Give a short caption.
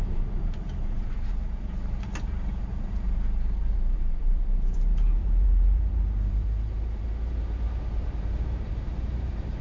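Scania S500 truck's V8 diesel engine running under way, heard from inside the cab as a steady low drone that swells slightly a couple of times.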